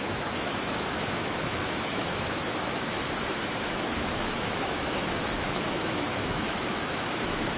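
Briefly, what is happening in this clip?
Waterfall partly frozen in winter, water pouring down past icicles and ice: a steady, even rush of falling water.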